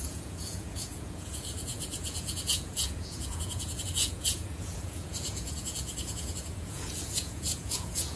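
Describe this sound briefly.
Fine-tooth comb scratching through a dry, flaky scalp with dandruff.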